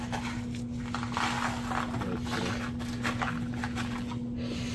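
Light clicks and short rustles from small hardware being handled and fitted at a car's radiator support, over a steady hum.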